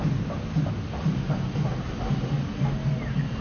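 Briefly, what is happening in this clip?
River-rapids raft being hauled up the lift ramp: the lift conveyor's chain and slatted rollers clatter steadily under the raft over a low mechanical drone.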